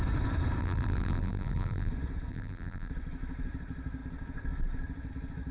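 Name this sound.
motorcycle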